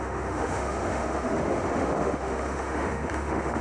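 Engine of a small open off-road vehicle running steadily while driving over a rough field, with a rushing noise of wind and ground over the microphone.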